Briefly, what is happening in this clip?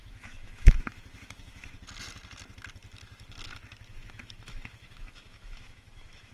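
ATV engine running.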